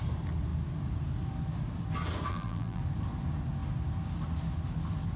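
Commercial kitchen background: a steady low rumble of fans or ventilation with a faint thin steady tone, and a clatter of kitchen things about two seconds in.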